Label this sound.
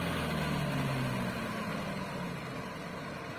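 tractor engine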